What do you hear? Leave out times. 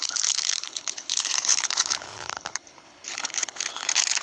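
Small plastic surprise-bag packet crinkling and crackling as it is handled and pulled open by hand.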